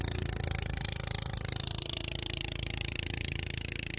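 Small boat engine running steadily at an even speed, heard from on board, with wind on the microphone.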